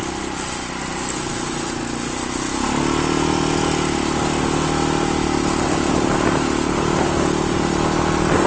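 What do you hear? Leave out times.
ATV engine running steadily under way.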